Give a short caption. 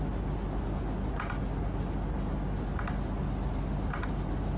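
Single key presses on an Ajazz K870T mechanical keyboard.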